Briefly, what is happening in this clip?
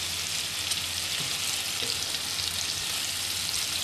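Bacon-wrapped scallops frying in hot butter in a stainless-steel pan: a steady sizzle with the butter crackling, the heat high enough to brown them.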